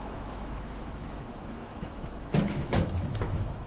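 Steady wind and road noise from riding a bicycle, with four sharp knocks and rattles in the second half.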